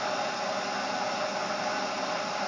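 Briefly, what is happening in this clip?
Star SR-16 CNC Swiss-type lathe running a demonstration cycle.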